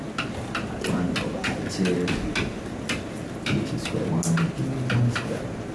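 Dry-erase marker writing on a whiteboard: a quick, uneven run of sharp taps, about two or three a second, as each stroke of an equation is put down.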